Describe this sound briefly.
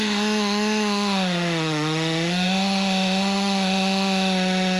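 Husqvarna 562 XP two-stroke chainsaw held at full throttle through a long cut in wood, its engine note steady under load.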